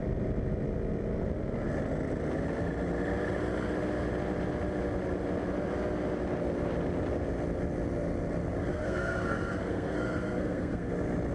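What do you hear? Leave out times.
Paramotor engine and propeller running in flight, heard from the pilot's seat, steady and loud, its pitch dipping and rising again several times.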